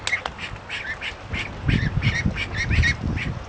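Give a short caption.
A flock of young domestic ducks calling.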